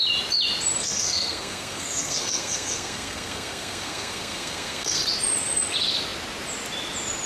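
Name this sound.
birds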